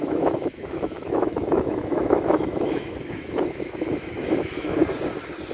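Wind buffeting the microphone in irregular gusts, a rough rushing noise with no steady tone.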